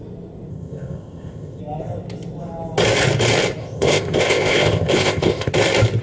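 Hanabishi electric blender switched on about halfway through, chopping kiwi slices with water in its glass jar. It starts abruptly and runs loudly in stretches with brief stops, the first blend of the fruit.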